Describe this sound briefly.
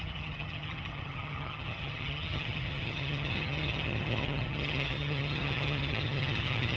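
A Soviet WWII-type tank running and moving, its engine's rumble rising and falling with the revs while the steel tracks clank and rattle.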